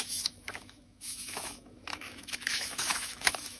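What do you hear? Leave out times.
Paper and card rustling and crinkling as the pages of a handmade paper journal are turned and a card is handled.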